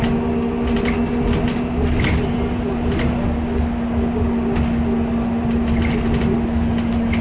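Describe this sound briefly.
Inside a trolleybus as it pulls away and picks up speed: the electric traction drive whines.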